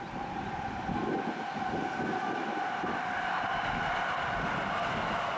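JR West electric train pulling in, its motors whining in a steady tone that slowly falls in pitch as it slows, over the rumble of wheels on the rails. It grows louder as it approaches.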